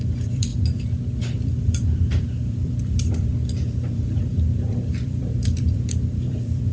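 Knitting needles clicking and tapping against each other at irregular moments as stitches are worked, over a steady low hum.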